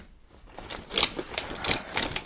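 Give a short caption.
Aluminium poles of a folding backpacking chair's shock-corded frame clinking and rattling against each other as they are handled, with rustling of the nylon stuff sack. The clinks are irregular and scattered, several in quick runs.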